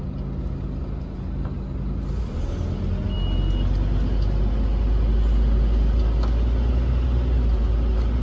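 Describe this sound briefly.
London bus's diesel engine and drivetrain heard from inside the passenger cabin as the bus drives in traffic.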